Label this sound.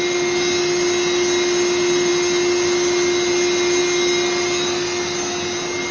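vacuum cleaner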